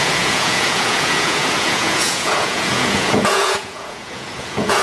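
Automatic vertical packing machine with a volumetric cup filler running, at first a steady loud mechanical noise. In the last two seconds come two short bursts of hiss-like noise about a second and a half apart as the machine cycles through its sachets.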